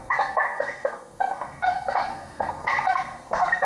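Felt-tip marker squeaking on a whiteboard as a word is written: a quick run of short, high squeaks, about three or four a second, one for each pen stroke.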